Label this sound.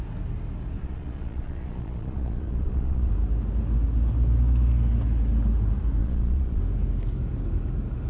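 vehicle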